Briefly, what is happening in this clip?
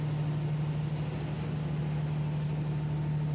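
A diesel-hauled passenger train's coaches rolling slowly past, with the wheels rumbling on the rails over a steady, unchanging low drone of diesel engines.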